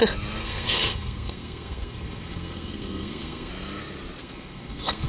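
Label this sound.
dirt bike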